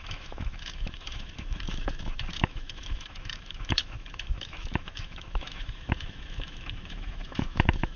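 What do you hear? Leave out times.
Mountain bike rolling fast down a dirt singletrack, with tyre noise and a constant run of rattles and knocks as it rides over bumps, under a steady low rumble.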